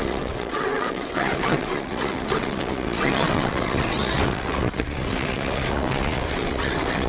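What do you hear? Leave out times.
Traxxas E-Revo 2 RC monster truck driving fast over city pavement, heard from a camera mounted on the truck itself: constant tyre, drivetrain and chassis noise with many irregular knocks from bumps.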